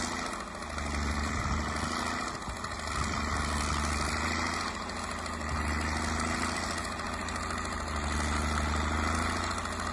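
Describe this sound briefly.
Caterpillar D6 crawler dozer's diesel engine pulling a train of loaded freight sleighs through snow, its note wavering slightly under the load.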